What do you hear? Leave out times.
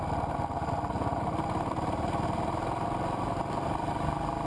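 KTM adventure motorcycle engine running steadily under way on a gravel road, its pitch slowly rising as the bike speeds up, with rough wind and road noise.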